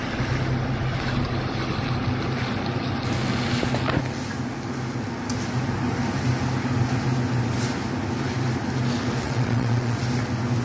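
Cooked rice being stirred and turned with a plastic slotted spatula in a stone-coated nonstick wok, with soft scraping and a couple of light knocks about three and a half seconds in, over a steady low hum.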